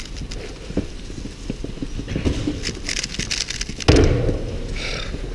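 Plastic clicking and clacking of a Gan Air SM speedcube being turned quickly by hand. About three and a half seconds in comes one loud slap as the hands come down on the stackmat timer to stop the solve.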